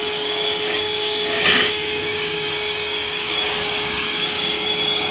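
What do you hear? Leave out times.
Bosch 18-volt cordless wet/dry vacuum running with a steady whine.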